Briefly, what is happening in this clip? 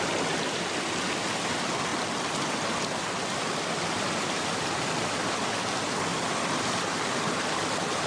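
Water pouring over a low rock ledge of a river waterfall and churning into whitewater, a loud, steady rush close to the microphone.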